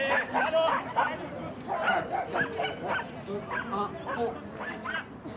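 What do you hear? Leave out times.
A dog barking repeatedly in short, loud barks, with people's voices.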